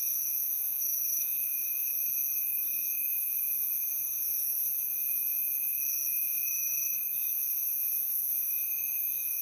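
Steady insect chorus: a constant high-pitched drone with a higher, pulsing trill over it.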